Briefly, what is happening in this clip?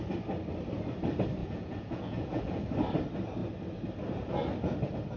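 A JR Kyushu BEC819 series battery-electric train running along the line, heard inside the passenger car: a steady rumble of wheels on rail with scattered clicks from rail joints.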